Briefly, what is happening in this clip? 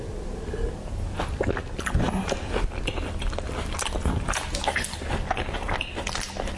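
Close-miked biting and chewing of crisp, sesame-rimmed baked pastries: continual crunching and crackling as the pastry is bitten and chewed.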